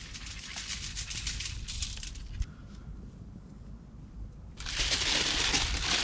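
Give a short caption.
Aluminium foil crinkling as it is handled and folded around a fish.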